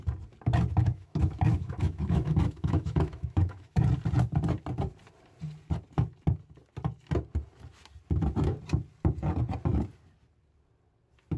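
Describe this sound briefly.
Handheld power cutter cutting out the old core of a fibreglass boat deck, biting in rough, uneven bursts.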